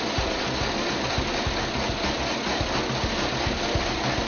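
Engine running with its valve cover off, its springless round-lobe desmodromic valve train exposed; a steady running sound with rapid, uneven ticking from the open valve gear.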